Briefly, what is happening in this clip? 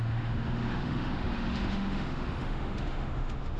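A 5.9-litre 12-valve Cummins turbo-diesel running as the truck drives, a steady low drone.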